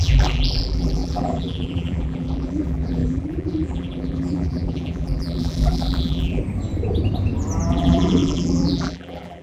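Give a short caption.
Birds chirping and calling.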